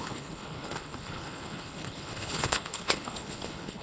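Leaves and branches rustling and brushing past as someone pushes through woodland undergrowth, with a sharp click about three seconds in.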